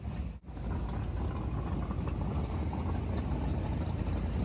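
Motorboat under way: a steady engine drone mixed with rushing wind and water noise. The sound cuts out briefly twice in the first second.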